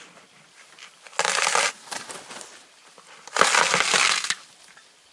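Male lion crunching on a buffalo carcass. There are two loud bouts of crunching: a short one about one and a half seconds in and a longer one about three and a half seconds in.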